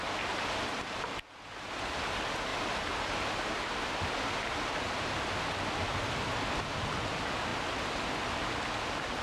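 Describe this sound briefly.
Steady rain falling on tree leaves, an even hiss that drops out briefly and swells back several times.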